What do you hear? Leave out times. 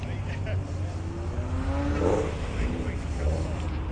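Outdoor car-show ambience: a steady low rumble.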